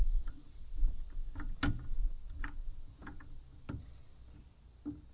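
Irregular metal clicks and knocks of a hex-key tool turning the bolts of Quick Fist clamps on a truck-bed rail, the sharpest about one and a half seconds in, over a low rumble that fades in the second half.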